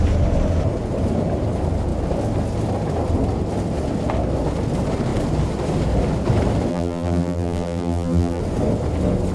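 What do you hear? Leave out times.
Herrenknecht tunnel boring machine breaking through: a steady, loud rumbling and grinding of the cutterhead against crumbling rock, with the hiss of water hoses spraying the cutterhead to keep the dust down.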